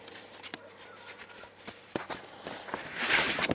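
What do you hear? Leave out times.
Scattered handling clicks and rustles around a turntable.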